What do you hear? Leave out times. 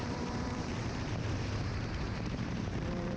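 Formula 3 race car engine heard from the cockpit, revving hard and climbing in pitch again and again, with a quick drop at each upshift.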